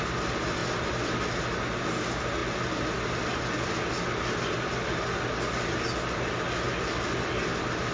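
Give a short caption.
A steady low hum with an even hiss, unchanging throughout, with faint soft rustles now and then.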